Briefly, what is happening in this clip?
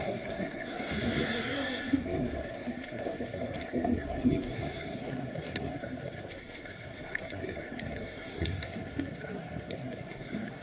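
Scuba diver's breathing heard underwater through the camera housing.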